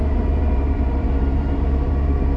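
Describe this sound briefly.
Kubota tractor's diesel engine running steadily at high rpm, driving the snowblower through the PTO as it blows snow, heard from inside the cab. The low drone carries several higher tones that waver slightly.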